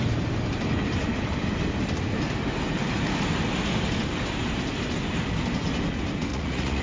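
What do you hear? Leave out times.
Container freight train of well cars passing close by at speed: a steady, loud rumble and clatter of steel wheels on the rails.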